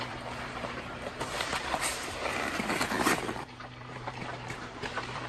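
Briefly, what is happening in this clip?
Ice hockey skates scraping and carving on rink ice, with sharp clicks of sticks on pucks, over a steady low hum.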